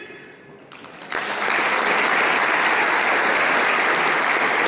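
Audience applause, starting after a short lull a little over a second in and then going on steadily.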